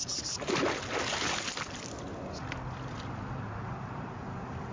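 A dog splashing in a shallow creek as she lunges for a crayfish: a few quick splashes at the start, then the biggest splash about a second in, lasting about a second.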